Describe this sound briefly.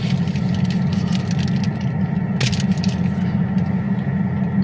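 Steady low hum of an idling engine.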